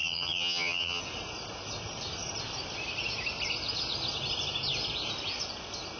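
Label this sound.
birds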